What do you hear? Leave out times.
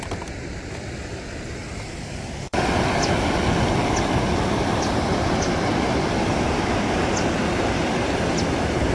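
Steady rush of a river running fast over rocks.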